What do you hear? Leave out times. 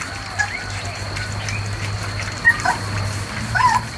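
Litter of 24-day-old puppies whimpering and yipping in short, high squeaks while crowding a feeding dish.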